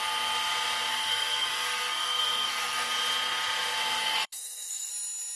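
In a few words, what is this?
power tool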